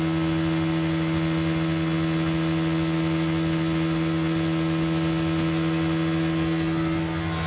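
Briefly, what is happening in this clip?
Honda fuel-injected scooter engine held steadily at high revs, about 9,700 rpm, during an engine-oil test.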